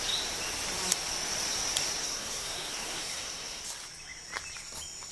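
Forest insects chirring in a steady high-pitched drone, which fades about three and a half seconds in, leaving a few faint chirps.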